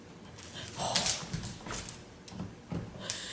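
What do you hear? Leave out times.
Flame point Siamese kitten making soft mewing sounds.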